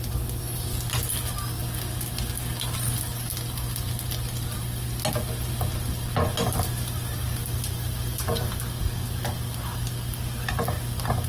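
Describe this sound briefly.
Dumplings frying in oil in a nonstick pan, a steady sizzle, with scattered sharp clicks and taps of metal tongs against the pan and dumplings as they are turned.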